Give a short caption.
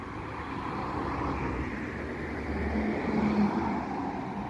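Road traffic: several cars going by one after another, each swelling and fading over a steady low rumble of traffic noise.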